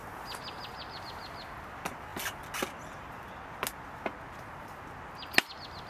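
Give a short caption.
Steady hiss of rain, with scattered clicks and taps as plastic and glass food containers are handled, and three short rapid high trills of a small bird.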